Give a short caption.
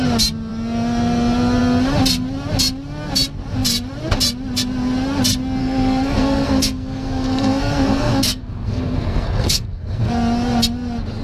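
Mazda RX-7 Group B rally car's rotary engine, heard from inside the cabin, running hard at high revs at a nearly steady pitch.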